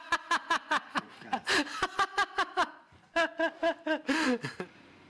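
A man laughing hard in rapid 'ha-ha-ha' pulses, in two runs with a short break about three seconds in, dying away near the end.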